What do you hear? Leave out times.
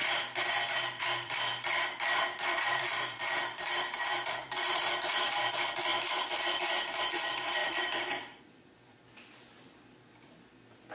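A steel nut being run down the long threaded rod of a homemade clutch spring compressor to compress the clutch's springs. A few short metallic clatters come first.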